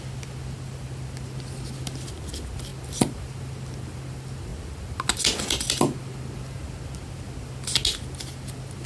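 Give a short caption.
Scattered clicks and taps of small plastic containers and lids being handled, with a few short rustling stretches as sequins and glitter are sprinkled onto slime in a glass dish.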